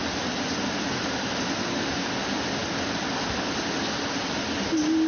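Steady hiss of background noise; near the end a single held tone begins and steps up in pitch.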